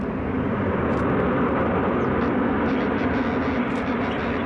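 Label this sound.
jet airliner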